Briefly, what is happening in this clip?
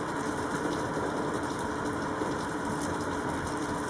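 Steady machine hum: a few constant tones over an even hiss, unchanging throughout.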